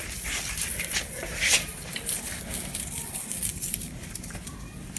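Shiny plastic tinsel cat teaser being dragged and flicked across a stone floor: scattered crinkly rustles and light scrapes, with a louder rustle a little under two seconds in.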